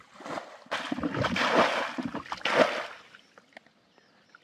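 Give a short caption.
Muddy water and wet mud sloshing and splashing as hands and a plastic basin scoop through a shallow pond.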